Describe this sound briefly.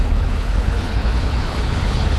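Road traffic at a busy city intersection: cars and a lorry passing, over a steady low rumble.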